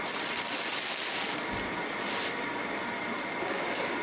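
Clear plastic packaging bag crinkling and rustling as it is handled. The sound is loudest in the first two and a half seconds, then turns into fainter handling noise.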